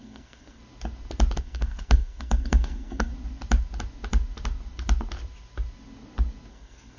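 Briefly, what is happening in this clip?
Pen stylus tapping and scratching on a tablet while handwriting. It makes a quick, uneven patter of small clicks and dull knocks in runs, with short pauses between words.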